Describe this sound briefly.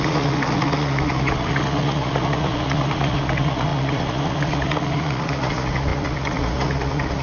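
Garaventa fixed-grip chairlift in motion, heard from a riding chair.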